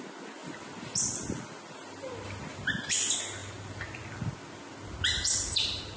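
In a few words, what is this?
monkey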